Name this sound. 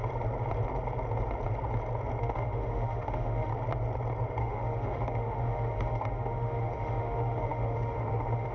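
wind noise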